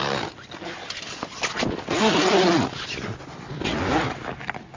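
A zipper being run along a fabric awning wall, with rustling fabric and a few sharp clicks; a brief voice-like sound about two seconds in.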